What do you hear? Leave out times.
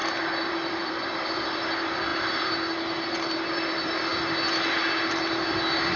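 Boeing 747-400's four jet engines running at low power as the airliner rolls past on the ground: a steady engine whine over a broad rush.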